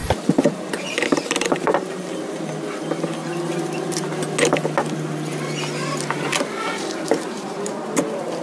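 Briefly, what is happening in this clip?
Sharp metal clinks and knocks of a T-wrench and loose nuts against a chainsaw as its clutch cover is unbolted and lifted off the guide bar.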